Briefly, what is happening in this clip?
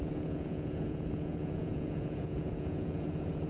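XCitor paramotor engine running steadily in flight.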